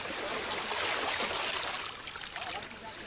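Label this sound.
river water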